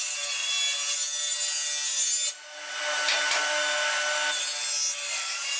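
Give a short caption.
Table saw running with a steady whine while its blade cuts through a strip of wood in a test cut.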